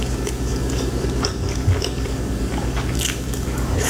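Close-miked chewing of a forkful of coleslaw, the raw cabbage crunching with scattered wet mouth clicks over a steady low hum.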